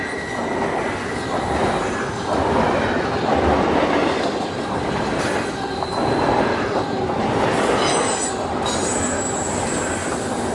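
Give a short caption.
Double-stack container train of well cars rolling past at speed: a steady rumble of steel wheels on rail with clicking over the rail joints and stretches of high-pitched wheel squeal.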